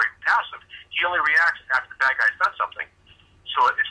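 A man talking over a telephone line, with a brief pause about three seconds in.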